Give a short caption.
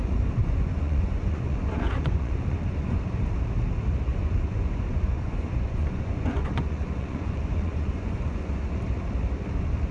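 Car interior on a wet road: a steady low rumble of engine and tyres on wet tarmac.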